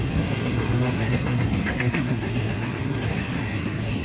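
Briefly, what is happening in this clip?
Double-stack container cars of a freight intermodal train rolling past at close range: a steady rumble with the clickety-clack of wheels over rail joints.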